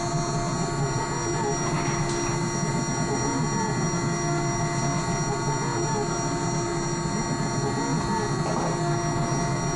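Strizh-4 CNC jewellery mill running a cutting job: a steady machine hum and whine from the spindle, with fainter tones from the axis motors that waver and come and go as the tool moves through the green wax blank.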